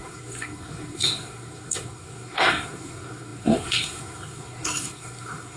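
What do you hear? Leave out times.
Close-miked eating sounds: scattered wet lip smacks and mouth clicks of chewing, about eight in all.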